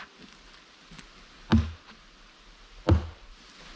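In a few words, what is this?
hatchet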